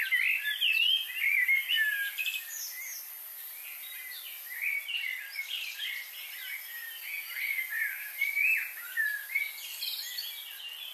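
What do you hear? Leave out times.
Small birds chirping in short, quick calls that come in several clusters, with quieter stretches between them.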